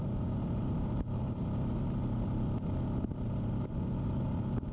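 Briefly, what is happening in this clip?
Motorcycle cruising at highway speed: a steady engine drone mixed with heavy, low wind rush on the microphone.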